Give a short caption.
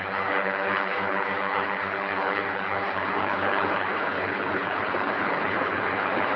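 FPV drone's motors and propellers running, a steady loud rushing noise mixed with wind.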